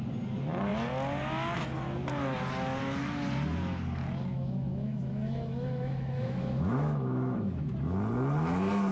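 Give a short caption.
Drift car engine revving hard.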